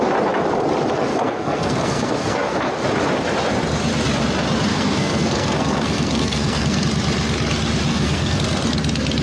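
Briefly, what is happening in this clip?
An engine running steadily.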